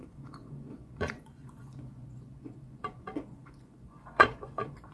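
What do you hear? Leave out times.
A mouthful of edible clay being chewed: soft, moist crunching and clicking, with a few sharper crunches scattered through it.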